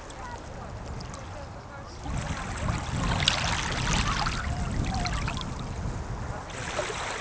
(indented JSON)
{
  "title": "Latvia, Jurmala, autumnal beach",
  "date": "2010-09-12 15:40:00",
  "description": "just 7 minuts on the Jurmala beach in september",
  "latitude": "56.99",
  "longitude": "23.86",
  "timezone": "Europe/Riga"
}